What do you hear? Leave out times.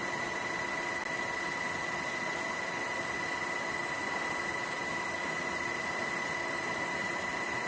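Steady engine noise heard from inside the aircraft doing the filming: an even rush with a constant high whine.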